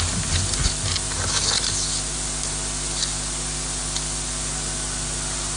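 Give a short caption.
Rustling and a few light knocks of handling noise picked up by a lectern microphone as someone gathers things at the lectern, over a steady low electrical hum.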